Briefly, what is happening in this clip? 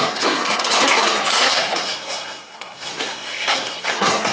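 Irregular metal knocks, clanks and scraping from handling a plaster rendering machine's steel mast and frame, with no motor running.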